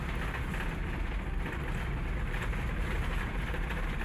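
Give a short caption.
Steady low rumble of a moving bus heard from inside the cabin: engine and road noise without a break.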